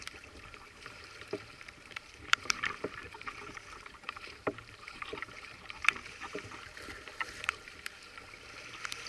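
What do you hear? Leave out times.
Hobie Revolution 11 kayak under way in choppy sea: water slapping against the hull in frequent irregular sharp taps over a steady low rumble.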